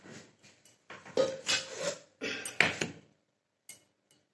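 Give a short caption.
Knocks and clatter of a metal kadhai being handled.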